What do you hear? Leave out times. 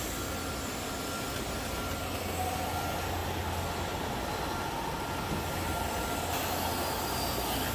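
Vacuum glass lifter's pump running steadily: a constant low hum under an even mechanical noise.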